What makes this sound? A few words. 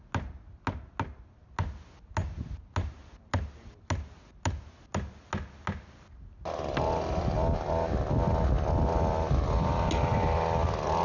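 hammer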